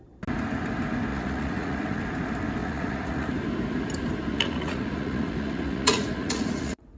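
A metal ladle clinking against glass mason jars and a stainless steel pot as stewed chestnuts in syrup are ladled in, over a steady low kitchen rush. A few sharp clinks come around four to five seconds in, and the loudest about six seconds in. The sound starts and cuts off suddenly.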